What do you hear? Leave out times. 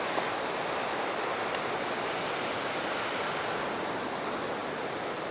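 Steady rushing outdoor background noise, even and unbroken, with no distinct tones or wheel clicks standing out.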